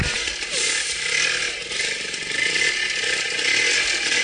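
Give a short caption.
Trials motorcycle engine running at low speed and revving up and down as the bike picks its way over rough ground, heard from on the bike itself.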